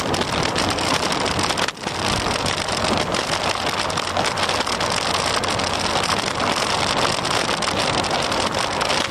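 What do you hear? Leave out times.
Steady rush of wind on the microphone of a camera on a moving bicycle, with a few brief dips in level.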